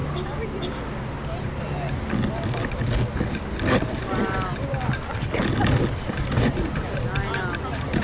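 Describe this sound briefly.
Indistinct voices of people talking nearby. Among them are scattered sharp knocks and clinks from a knife cutting sourdough rye bread on a wooden board and a spoon stirring in a glass jar.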